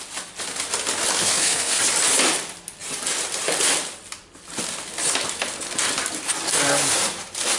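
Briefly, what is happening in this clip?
Clear plastic wrapping being pulled and crinkled off a lamp base by hand: a dense crackling rustle.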